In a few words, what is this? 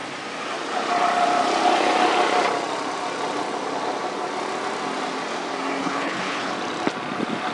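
vehicle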